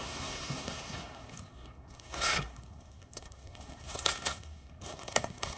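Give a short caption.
Hands working raw lamb pieces in an enamel bowl: irregular handling noises and scattered clicks.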